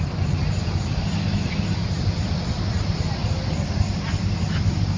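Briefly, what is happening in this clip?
Insects trilling in an evenly pulsing high chorus, over a steady low hum.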